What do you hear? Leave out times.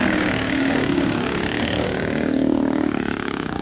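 Off-road vehicles' engines running in a mud bog.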